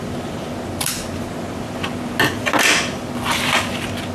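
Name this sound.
scissors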